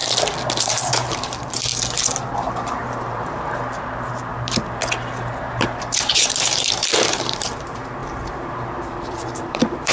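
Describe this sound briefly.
Hockey card pack wrappers being torn open and crinkled, with cards handled and flicked through: four bursts of crinkling and tearing with a few sharp clicks, separated by quieter stretches.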